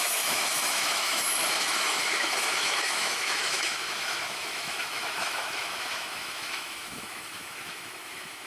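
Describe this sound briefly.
Passenger train led by a ZCU-20 diesel-electric locomotive passing close on a curve.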